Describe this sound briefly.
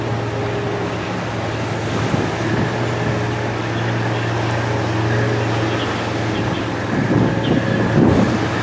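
Steady low drone of ships' diesel engines, a constant hum with faint higher tones over it.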